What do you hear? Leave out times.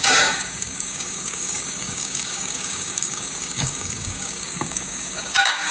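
Pancakes sizzling in a nonstick frying pan.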